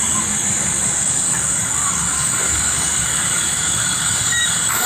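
Wind rumbling and buffeting on the microphone, with a steady high hiss over it.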